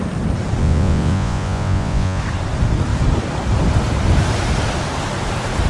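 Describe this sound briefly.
Strong wind gusting over the microphone in low, irregular rumbling buffets, over a steady hiss of wind and choppy water.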